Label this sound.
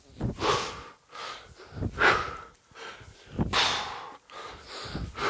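breathing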